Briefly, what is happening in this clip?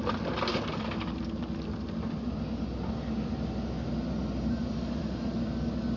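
JCB 3DX backhoe loader's diesel engine running steadily as the arm works. Now and then comes a short clatter of stone: the bucket scraping into the rock pile and dumping into the steel tractor trolley.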